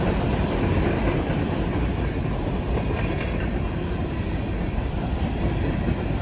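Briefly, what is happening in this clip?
Coal train's hopper cars rolling past close by: a steady rumble with the clickety-clack of the wheels on the rails.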